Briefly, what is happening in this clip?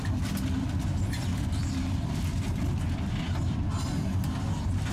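LEW-built EL2 electric locomotive running slowly along the track, heard from its cab: a steady low hum and rumble, with irregular light rattles and clicks.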